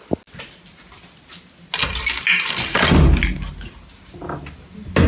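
Handling noise as a handheld camera is carried through a doorway: a light click, a second or so of rustling and clattering, and a sharp knock near the end.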